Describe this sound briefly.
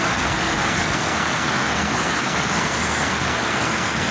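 Heavy downpour: a steady, dense hiss of torrential rain.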